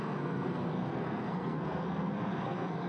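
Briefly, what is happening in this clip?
Engines of old pre-1975 banger racing cars running on a shale track, with a steady low drone in the first part.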